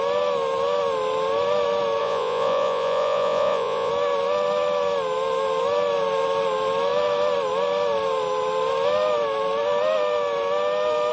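An engine running steadily at high revs with a high-pitched, buzzing tone that wavers gently up and down, over a steady rushing hiss.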